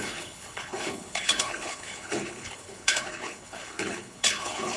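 Long steel spatula scraping and knocking against a large steel cooking pot while stirring chicken pieces into frying masala, the pot ringing briefly after the harder strokes, three of which stand out, about a second and a half apart, over a sizzle.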